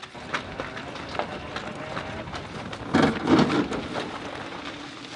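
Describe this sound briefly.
People push-starting a pickup truck by hand.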